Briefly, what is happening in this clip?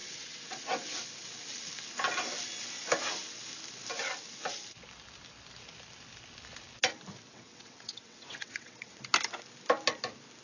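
Fried rice, chicken and vegetables sizzling on a flat-top gas griddle, with a metal spatula scraping and tapping on the steel surface as the food is stirred.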